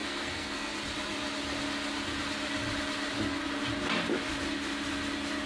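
LG Hom-Bot robot vacuum humming steadily as it drives back to its charging dock after finishing its cleaning run, with one short knock about three and a half seconds in.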